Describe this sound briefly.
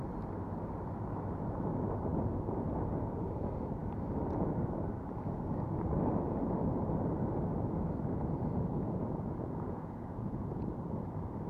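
Strong wind buffeting the microphone: a steady low rumble that swells and eases.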